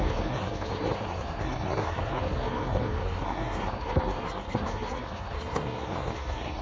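A vehicle's engine running with a steady low rumble as it drives over a rough dirt track, with a single sharp knock a little past halfway and a smaller one just after.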